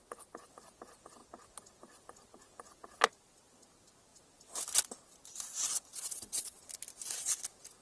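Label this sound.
newspaper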